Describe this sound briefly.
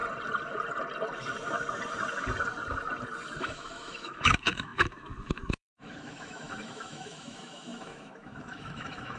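Underwater sound heard from a camera submerged in the water.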